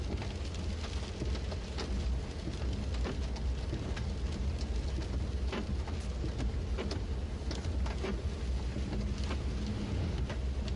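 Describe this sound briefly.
Rain pattering on a car's windscreen over the steady low rumble of the car driving on a wet road, heard inside the cabin, with scattered sharp ticks of drops hitting the glass.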